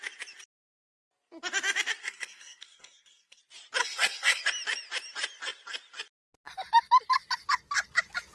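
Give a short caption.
Laughing in three bursts with short silent pauses between them.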